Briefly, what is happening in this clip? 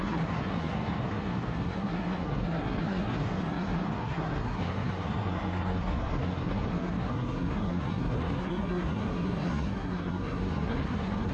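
Motorcycle engine running steadily at highway cruising speed, with wind rushing over the microphone.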